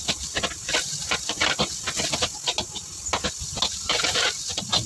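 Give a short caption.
A perforated metal ladle scraping and clinking repeatedly against a hammered metal kadai as chopped onions, ginger and garlic are stirred and sautéed in butter, over a steady sizzle.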